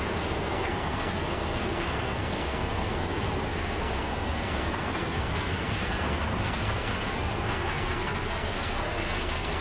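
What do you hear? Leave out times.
Roller coaster train running along its track: a steady, unbroken rumble and rattle, heavy in the low end.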